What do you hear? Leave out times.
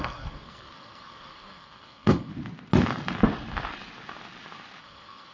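Aerial firework shells bursting overhead.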